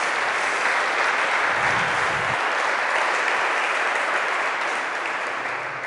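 An audience applauding, steady clapping that dies away near the end.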